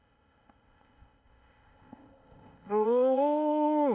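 A person's loud, drawn-out yell, about a second long, holding one pitch that rises slightly and then drops away at the end. Before it there are only faint background noise and a couple of small clicks.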